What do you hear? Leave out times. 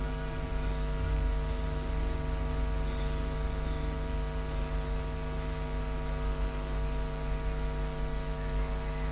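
Steady electrical hum made of several held tones, over a low rumble, unchanging throughout.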